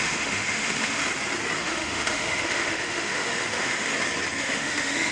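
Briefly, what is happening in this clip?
Electric mixer grinder running steadily at full speed, grinding minced chicken with herbs and oil into a paste.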